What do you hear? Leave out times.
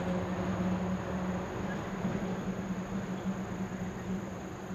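A KiHa 40 single-car diesel railcar running along a viaduct.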